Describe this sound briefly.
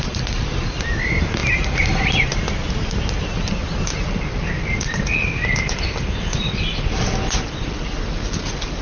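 Wood campfire crackling, with irregular sharp pops.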